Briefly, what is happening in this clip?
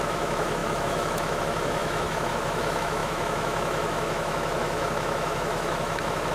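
Off-road 4x4 engine running steadily under load as it climbs a steep, rocky slope, with a few faint ticks over it.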